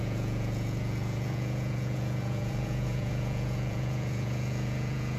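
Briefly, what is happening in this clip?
A motor runs steadily with an even hum as milk is pumped through a hose into the calves' trough.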